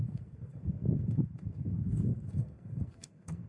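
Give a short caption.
Dry grass, brush and twigs crunching and crackling underfoot and in the hands as woody debris is gathered and laid into a hugel bed, with many small snaps and rustles.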